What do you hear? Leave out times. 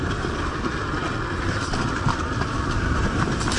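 Enduro dirt bike riding over a rough trail, its engine running steadily under the rider, with scattered knocks and rattles from the bike over the bumps.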